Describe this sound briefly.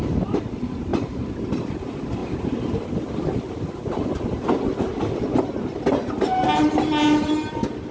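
Train running along the track.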